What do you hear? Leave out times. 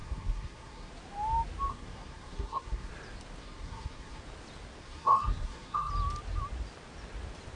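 Birds calling: scattered short whistled chirps.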